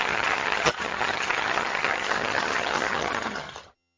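Audience applauding with many hands clapping. There is one sharp thump about a second in. The applause cuts off suddenly near the end.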